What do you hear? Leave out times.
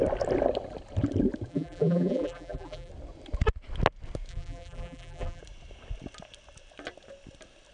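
Water sound heard through an underwater camera: muffled gurgling and water movement, with scattered sharp clicks and knocks.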